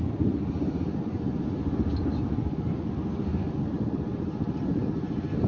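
Small off-road vehicle engine running steadily at idle close by, a low, even rumble with no revving.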